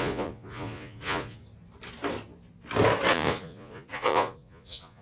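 Plastic stools knocking and scraping on a tiled floor, a string of short clatters with the loudest cluster about three seconds in.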